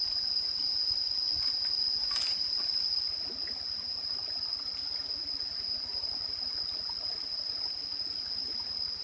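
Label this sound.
mortar and pestle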